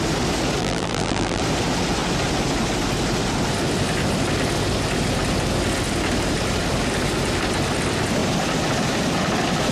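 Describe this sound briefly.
Heavy rail track-maintenance machinery at work: a long train of ballast hopper wagons with conveyor belts moving slowly along the track, a steady rushing din of engines, wheels and moving gear. The sound changes abruptly several times.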